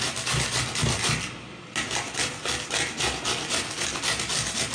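Raw green mango being grated on a metal hand grater: quick rasping strokes, about four a second, with a short break about one and a half seconds in.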